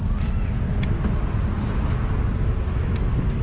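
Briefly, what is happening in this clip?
Bicycle ride recorded from the bike: a steady rumble of wind and road on the microphone, with the bike rattling and clicking irregularly over the pavement.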